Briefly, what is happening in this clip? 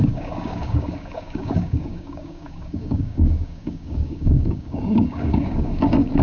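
Irregular thumps and knocks of a canoe being carried overhead on a portage, its hull and yoke shifting with each step.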